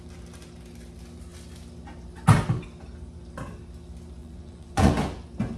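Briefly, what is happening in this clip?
Several short clatters of kitchenware in a stainless-steel sink.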